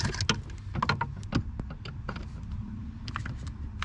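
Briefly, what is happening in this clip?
Small clicks and knocks of a hand fitting bolts up under the dash.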